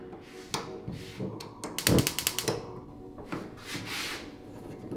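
Gas cooktop burner's spark igniter clicking in a rapid ticking run as the knob is turned, followed by a short hiss as the burner lights.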